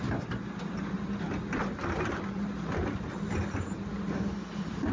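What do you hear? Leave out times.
Crane Carrier LET2 garbage truck with a Leach rear-loader body running with a steady low hum while its cart tippers dump wheeled refuse carts into the hopper, with repeated knocks and bangs of the plastic carts and lids.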